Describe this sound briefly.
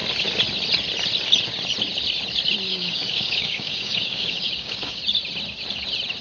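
A large brood of young chicks peeping together: a dense, steady chorus of short, high, downward-sliding cheeps overlapping without a break.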